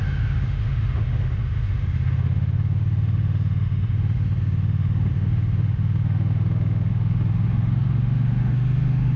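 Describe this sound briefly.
Kymco AK550 maxi-scooter's parallel-twin engine running at road speed, a steady low drone, with tyre and wind noise on a wet road.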